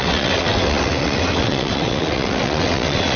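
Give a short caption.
Long intermodal freight train of trailers on flatcars passing steadily: continuous rumble and clatter of wheels on rail, with a faint high wheel squeal now and then.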